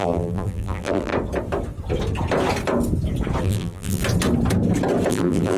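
Irregular knocks and scuffs of a small landed fish being handled and unhooked against the boat's deck and rail, over a steady low rumble of wind and water.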